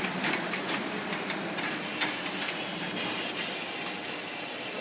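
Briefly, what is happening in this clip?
Polly 6 coal-fired live-steam miniature locomotive running with a steady steam hiss and a quick, regular chuffing.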